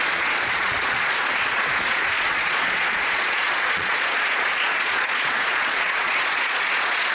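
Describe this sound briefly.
Theatre audience applauding: steady, dense clapping that holds at the same level without a break.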